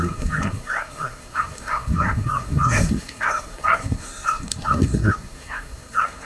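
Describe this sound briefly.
Hunting dogs barking in the distance.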